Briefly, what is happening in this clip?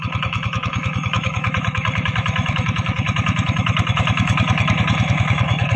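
The single-cylinder diesel engine of a two-wheel hand tractor chugging steadily under load as it pulls a furrowing implement through wet rice stubble.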